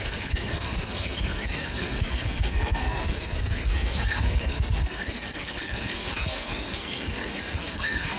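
Outdoor ambience by a lake: insects droning steadily as a thin, high, unbroken tone. Under it are low, irregular thumps and rumbles, heaviest in the first half.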